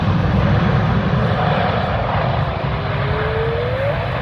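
Airbus A380's four jet engines running at high power as the airliner speeds along a wet runway: a deep, steady rumble under a broad hiss, with a whine that climbs steadily in pitch.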